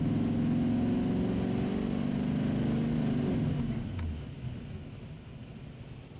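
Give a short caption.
2018 GM Duramax L5P V8 turbodiesel pulling under full load on a chassis dyno on its stock tune, its pitch climbing slowly as the ramp run carries it up toward 3,000 rpm.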